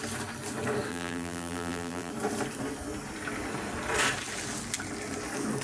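Water from a garden hose spray nozzle pouring steadily into a plastic water butt as it fills. A couple of brief knocks come about four seconds in and near the end.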